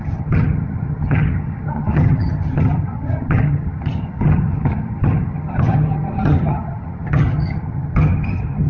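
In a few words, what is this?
basketball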